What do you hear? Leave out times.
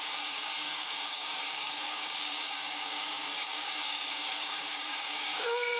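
Steam tank locomotive Spitfire hissing loudly and steadily as steam blows from its open cylinder drain cocks.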